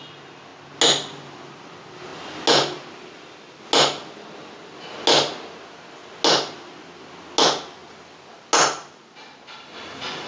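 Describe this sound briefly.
Hammer tapping a homemade steel punch on top of a Toyota Camry front shock absorber tube, crimping the tube's top lip closed bit by bit.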